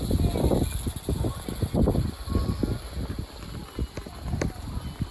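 Gusty wind buffeting the microphone, with cloth flags flapping in irregular low bursts.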